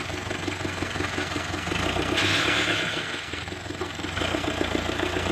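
Off-road vehicle's engine running at low speed with a steady, rapid pulsing throb. A brief louder rushing hiss comes in about two seconds in.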